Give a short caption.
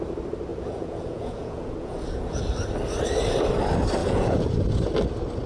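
Arrma Talion V3 RC truck on 6S power running over dirt: its brushless electric motor and tires on loose dirt, with wind on the microphone. Rises and falls as it drives.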